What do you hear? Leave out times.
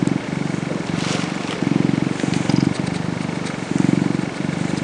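Orange tabby cat purring close up, the purr swelling and fading in regular pulses with its breathing.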